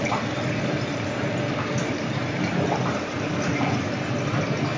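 Steady bubbling and trickling of aquarium water circulation from the tank's filter or pump, with faint small pops and a low steady hum underneath.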